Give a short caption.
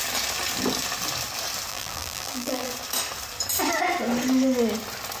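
An egg frying in a dry non-stick pan, cooked without any oil: a steady sizzle, with a spatula scraping and knocking on the pan now and then.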